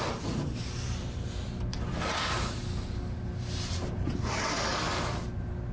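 1.5-inch masking tape being pulled off the roll and laid on the lid, in rasping tearing pulls: two loud ones about a third of the way in and near the end, with fainter rubbing between.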